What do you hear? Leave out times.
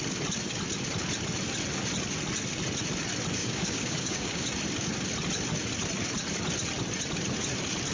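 Vintage Katsura engine on a Sato walk-behind cultivator, running steadily.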